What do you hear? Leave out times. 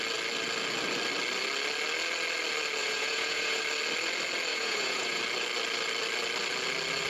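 Avet big-game fishing reel screaming as a running shark pulls line off the spool, a steady high whine with a slowly wavering tone.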